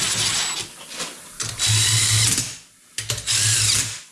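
Cordless drill with a socket running bolts down on an electric motor's end bell, in three spurts of a second or so each.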